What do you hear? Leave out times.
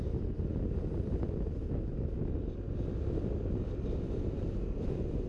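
Wind buffeting the microphone on a Yamaha NMAX scooter ride at speed: a steady low rumble.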